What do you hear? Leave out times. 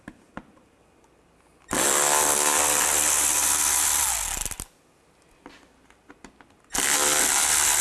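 Red cordless ratchet with a T20 Torx socket backing out the screws of the under-engine splash shield.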